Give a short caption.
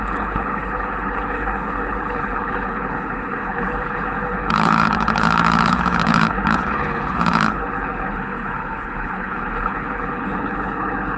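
Engines of a group of motorcycles and a scooter running as they ride slowly in convoy.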